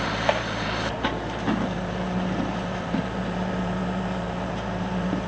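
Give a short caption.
Kubota mini excavator's diesel engine running steadily as it digs.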